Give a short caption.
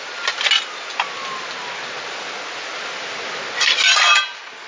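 Metal objects clinking and clattering: a few sharp clinks.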